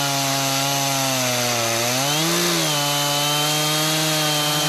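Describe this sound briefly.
Two-stroke chainsaw at full throttle, ripping a log lengthwise in a chainsaw sawmill frame.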